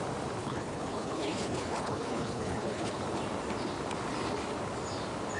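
Steady outdoor background noise with a few faint bird chirps and some light clicks from wooden beehive parts being handled.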